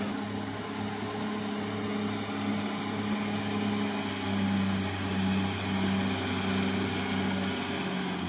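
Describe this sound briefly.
Caterpillar D6R XL bulldozer's diesel engine running hard and steadily.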